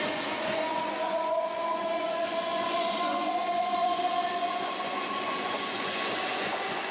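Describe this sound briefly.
Electric multiple unit local train passing close by at speed: a loud, steady rush of wheels on rails.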